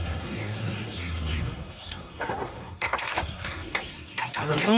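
Metal knocks and clanks as a truck gearbox is shifted on a transmission jack, over a low hum. Near the end comes the loudest sound, a short call that rises and then falls in pitch.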